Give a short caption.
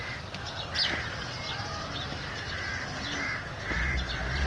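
Bird calls around the cattle sheds.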